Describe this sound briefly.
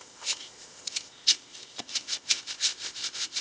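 Grain being shaken out of a plastic bottle onto a wooden plank, with faint scattered clicks and rustles.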